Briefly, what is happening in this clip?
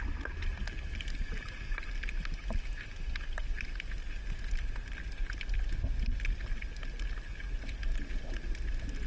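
Underwater sound heard through a camera's waterproof housing: a steady low rumble of moving water with scattered faint clicks and crackles and a faint steady high whine. A few dull knocks stand out.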